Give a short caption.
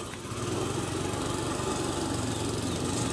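A small engine running steadily, with a rough rumble.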